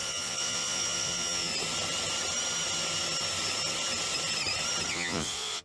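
Milwaukee M12 cordless drill spinning a Greenlee carbide hole cutter through the metal bottom of an electrical box: a steady high whine whose pitch sags slightly twice under load. Near the end it winds down and stops as the cutter breaks through.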